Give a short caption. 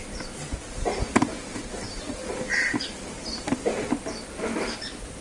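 Scattered light clicks and knocks from hands working the screws of a motorcycle's plastic air filter housing, with short bird chirps in the background.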